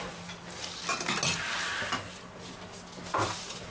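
Metal baking tray with a wire cooling rack sliding and knocking on a stone countertop: a few light clinks, then a sharper knock with a short ring about three seconds in. A faint steady hum sits underneath.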